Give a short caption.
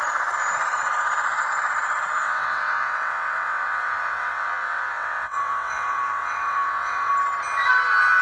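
Model diesel locomotive's ESU LokSound V5 sound decoder playing diesel engine sound through its small on-board speaker, over the hum of the model running on the track.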